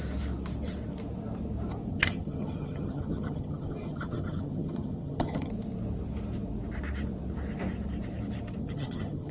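Pen scratching on paper in short strokes as someone writes by hand, over a steady low room hum, with a few light clicks.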